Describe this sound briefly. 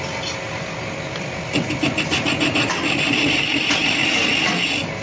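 Metal lathe running with its chuck spinning while a cutting tool works inside the bore of a metal workpiece.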